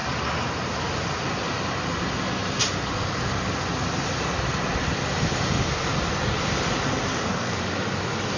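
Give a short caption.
Several large farm tractors' diesel engines running under load as forage wagons unload chopped maize onto a silage clamp.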